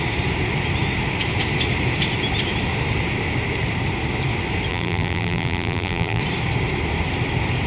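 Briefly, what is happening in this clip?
Steady outdoor riverside ambience.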